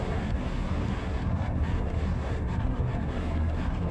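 Steady low rumble of background noise, with no distinct events.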